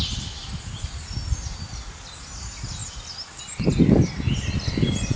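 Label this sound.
bird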